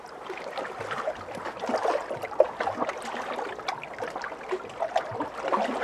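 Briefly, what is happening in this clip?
Gentle water lapping and trickling.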